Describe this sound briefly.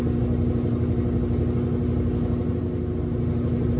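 Top-loading washing machine in its spin cycle, the basket spinning fast with a steady motor hum over a low rumble.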